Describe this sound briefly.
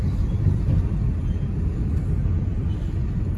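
Taxi driving in traffic, heard from inside the cabin: a steady low rumble of engine and road noise.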